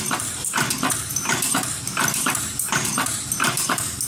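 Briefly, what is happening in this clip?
Strapping-buckle making machine running, its press clacking in a rapid, steady rhythm over a constant mechanical hum.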